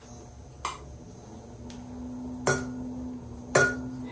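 Four light, sharp clinks about a second apart as a tungsten carbide trimming tool is handled against hard fired ceramic, with a faint steady hum through the middle.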